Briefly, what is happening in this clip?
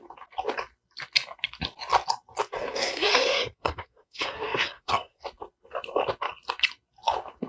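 Close-miked eating sounds: wet chewing and biting of soft braised kimchi, rice and seasoned laver, with irregular short clicks from the wooden spoon and chopsticks.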